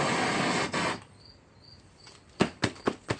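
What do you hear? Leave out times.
Bernzomatic hand torch flame hissing steadily.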